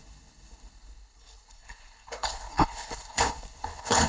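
Small screwdriver working stiff screws out of a metal drive carrier: faint scraping of the bit in the screw heads, then one sharp click about three and a half seconds in.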